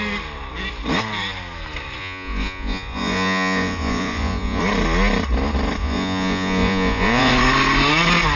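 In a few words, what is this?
dirt bike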